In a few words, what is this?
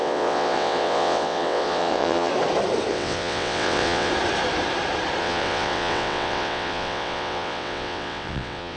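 steam train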